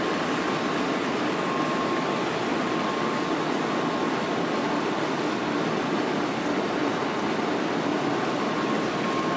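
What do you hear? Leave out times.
Water gushing from a pipe outlet into a treatment tank, a steady splashing rush, with a faint steady whine beneath it.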